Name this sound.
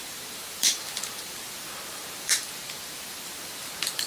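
pocket knife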